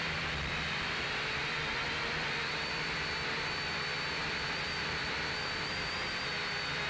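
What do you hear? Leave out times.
A multirotor drone's electric motors and propellers, heard up close from on board, give a steady droning hum with a high whine above it. The pitch shifts slightly as the drone flies.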